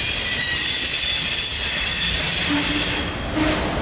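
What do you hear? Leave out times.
Double-stack intermodal freight train rolling by, with a steady rumble and high-pitched squealing from its wheels.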